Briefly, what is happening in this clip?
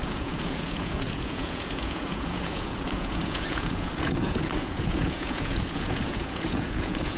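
Riding noise from a moving bicycle: wind buffeting the microphone over the hiss of tyres rolling on a wet road.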